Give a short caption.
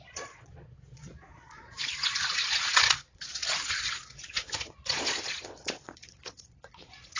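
Water splashing and sloshing in a steel bowl as raw fish heads are washed by hand, with sharp clinks against the metal.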